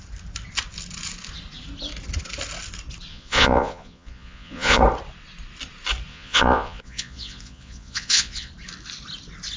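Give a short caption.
Small clicks and scrapes of knife and food handling on a wooden board, with three sharp knocks.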